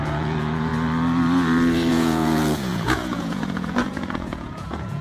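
Dirt bike engine held wide open at high revs under load, its pitch creeping up, then the throttle is cut suddenly about three seconds in as the bike leaves the ground. A couple of sharp knocks follow within the next second.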